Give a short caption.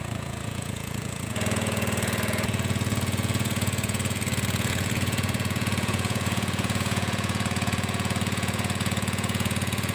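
Small boat engine running steadily at a constant speed.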